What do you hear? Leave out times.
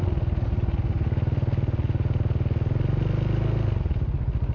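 Off-road vehicle engine running under load while riding over sand, its pitch rising and falling with the throttle.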